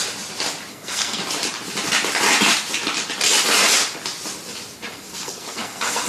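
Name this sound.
paper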